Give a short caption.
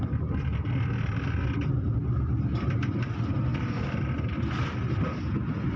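Kahuripan passenger train running between stations, a steady low rumble of wheels on rails heard from on board, with a few faint clicks.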